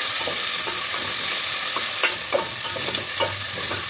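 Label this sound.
frying food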